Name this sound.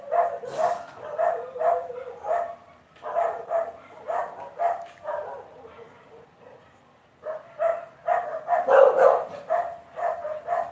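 dog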